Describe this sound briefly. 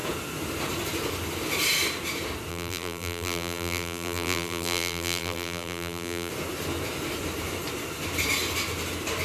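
R179 subway car running through a tunnel at speed: a steady rumble of wheels on rail with rattling.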